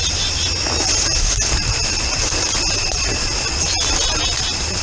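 Steady high trilling of insects such as crickets in the woods, with a few short sharp snaps and rustles of brush as someone moves through it, over a low rumble.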